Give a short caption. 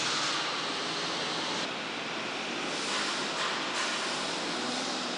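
Steady hissing machine noise of warehouse handling equipment, an electric pallet shuttle running in the rack channels along with a forklift, with a few brief louder swells.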